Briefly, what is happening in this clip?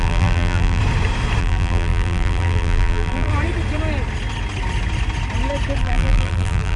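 HMT 3522 diesel tractor engine labouring under the weight of a fully loaded trolley in a soft field, front wheels lifting.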